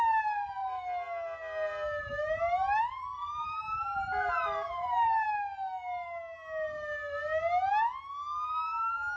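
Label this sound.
ambulance siren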